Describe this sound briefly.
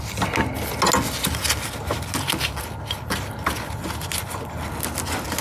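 Irregular light metallic clicks and taps of a wrench working a brake line nut loose on the proportioning valve.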